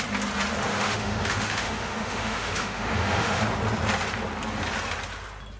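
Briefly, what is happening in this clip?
Portable concrete mixer running: gravel and concrete churning and rattling in the turning drum, over the steady hum of its motor.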